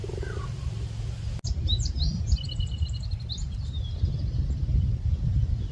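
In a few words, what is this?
golf putter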